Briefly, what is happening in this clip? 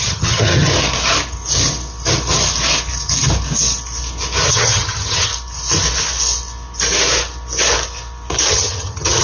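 A rigid plastic spatula scraping freshly refined silver crystal around a stainless steel bowl in many short strokes, with a few sharp knocks against the bowl.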